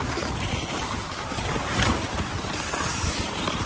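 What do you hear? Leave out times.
Dog sled running along a packed snow trail: a steady scraping hiss of the runners over the snow, mixed with wind on the microphone.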